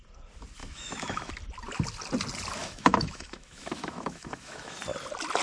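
Hooked bass splashing at the water's surface beside a kayak as it is scooped into a landing net, with irregular knocks and clatter of gear against the hull; the splashing is heaviest near the end.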